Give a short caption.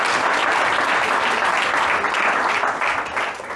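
Audience applause in a hall: many people clapping densely.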